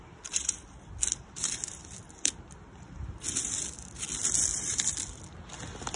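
Small loose rock chips clicking and scraping together as a finger pushes and rakes through gravel: several short separate clicks, then a longer run of scraping a little past halfway.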